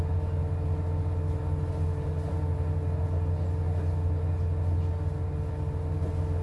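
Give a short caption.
Fishing boat's engine running steadily: a deep, constant low hum with a steady higher tone over it.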